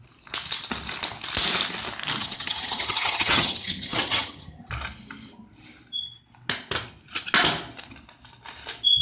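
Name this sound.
plastic wrap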